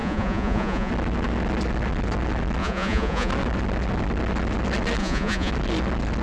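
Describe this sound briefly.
Big Foot monster truck's engine running steadily under way, heard loud from inside the cab, with a continuous low hum.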